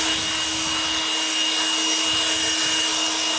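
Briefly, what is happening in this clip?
Ego LB7654 battery leaf blower running: a steady rush of air with a constant fan whine.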